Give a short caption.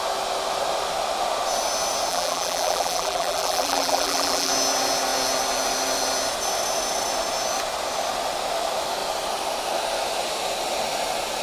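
Shaper Origin handheld CNC router running steadily, its spindle whirring as it routes an inside cut in wood.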